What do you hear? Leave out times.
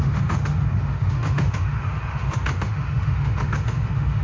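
Ride in an open carriage of a miniature railway train running along its track: a steady low rumble with frequent irregular clicks and clatter.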